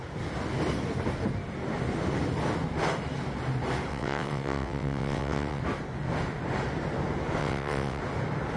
train moving clacks creaks tracks Jakarta INDONESIA 940316
Portable cassette recording at rail station, Jakarta, Indonesia. March 1994.
clacks, field-recording, railway, train